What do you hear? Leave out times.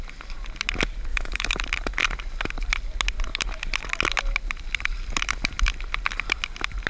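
Wet mud sloshing and spattering close to the camera as a person crawls through a mud pit. Dense, irregular crackling clicks of water and mud hit the camera housing.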